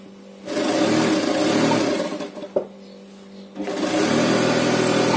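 Brother sewing machine running a straight stitch in two bursts of about two seconds each, with a short stop between them. A single click falls in the pause, and a low steady hum is heard while the needle is stopped.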